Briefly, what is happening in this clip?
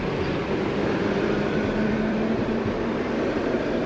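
ED4M electric multiple unit pulling away and gathering speed: the whine of its traction motors rises slowly in pitch over a steady rumble of the train on the track.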